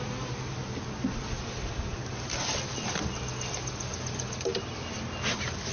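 Honey bee colony buzzing steadily from an open hive. About three seconds in there is a brief scrape and a sharp knock as a wooden frame is set back into the box.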